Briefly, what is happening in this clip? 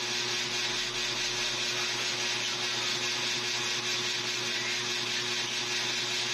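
Steady, loud whirring machine noise with a constant low hum and a steady tone, unchanging throughout.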